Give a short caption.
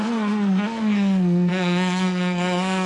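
Rally cars (Renault Clio R3 and Citroën C2 R2) driven flat out on tarmac in several separate passes. Their engines rev high and drop away through gear changes and lifts, with tyre squeal as they slide.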